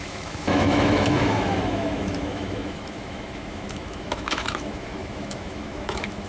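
Pot of kimchi stew simmering on the stove, with a sudden louder rush about a second in that fades over the next two seconds. Later come a few sharp plastic clicks and taps as tofu is lifted from its plastic tray and dropped into the stew.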